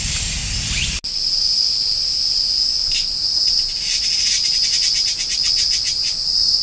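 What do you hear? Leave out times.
Insects trilling steadily in a forest ambience. The mix changes several times.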